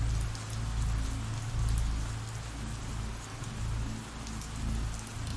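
Steady rain falling, with a low rumble underneath that swells and fades every second or so.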